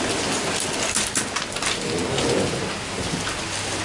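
Loose paper sheets being leafed through and handled at a pulpit close to its microphone: soft rustling with a few sharp crackles, over a faint steady hum.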